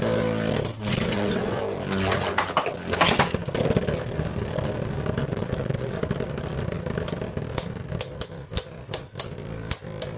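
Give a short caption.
Two Beyblade Burst tops, Z Achilles and Archer Hercules, spinning on a plastic stadium floor with a steady whir, their layers striking each other in repeated sharp clicks.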